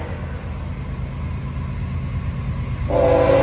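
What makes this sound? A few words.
train horn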